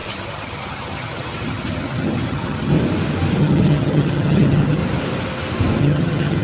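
Steady heavy rain with a deep rumble of thunder that builds about two seconds in, rolls loudest in the middle and fades near the end.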